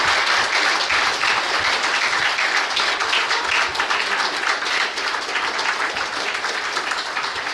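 Audience applauding a speaker, many hands clapping at once, slowly dying down toward the end.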